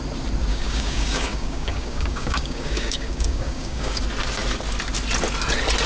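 Gloved hands digging and pulling through wet mud and soil in an old privy pit, with soft rustling and scraping and a few sharp clicks, one about two and a half seconds in and a couple more near the end.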